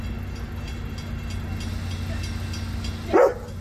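Freight train rolling past with a steady low rumble and faint regular wheel clicks. A dog gives one short, loud bark about three and a half seconds in.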